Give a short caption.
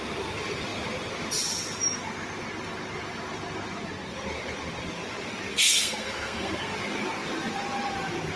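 City bus idling at the curb with a steady engine hum, giving short sharp pneumatic air hisses several times.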